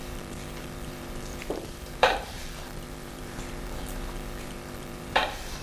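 Wooden spatula scraping thick pea-flour batter out of a stainless steel saucepan onto cling film, with sharp scrapes about two seconds in and again near the end, over a steady low hum.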